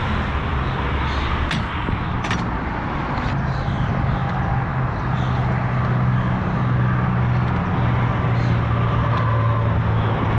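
Engine running steadily, a low wavering hum under a haze of outdoor noise, with two sharp clicks about one and a half seconds in.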